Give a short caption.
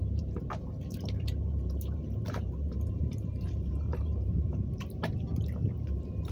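Sea water lapping and dripping against a moored boat and the quay edge.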